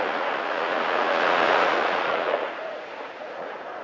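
A small sea wave washing up the sand at the water's edge, its hiss swelling to a peak about halfway through and fading out.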